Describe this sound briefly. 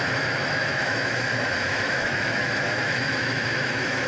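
A 2011 Gas Gas EC300's 300 cc two-stroke single-cylinder engine running hard while the enduro bike is ridden at speed over a dirt track. Its pitch wavers slightly with the throttle under a steady rush of noise.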